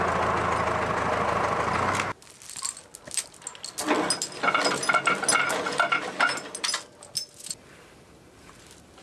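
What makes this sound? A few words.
tractor engine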